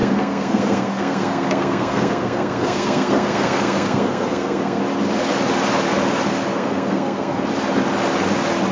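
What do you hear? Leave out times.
A small boat's motor running at a steady hum under the rush and splash of water along the hull, with wind buffeting the microphone.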